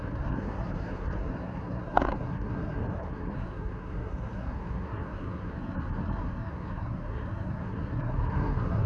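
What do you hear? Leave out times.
Road traffic passing close by.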